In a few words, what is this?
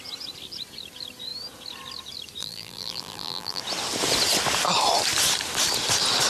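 fishing reel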